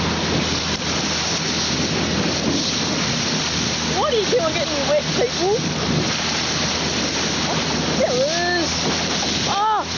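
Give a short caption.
Motorboat engine running steadily under a constant rush of water along the hull and wind on the microphone. Several short rising-and-falling "oh" exclamations from people aboard come and go over it.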